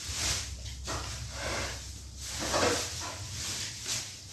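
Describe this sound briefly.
A person eating rice mixed by hand with a thin raw-mango pachi pulusu: a few short, irregular sounds of hand and mouth.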